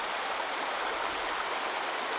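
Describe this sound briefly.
A shallow mountain stream running over rocks in a riffle: a steady, even rush of water.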